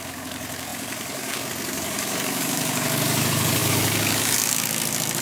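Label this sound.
car engine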